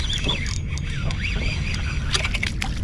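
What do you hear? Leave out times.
Wind and water noise around a small open boat on the sea.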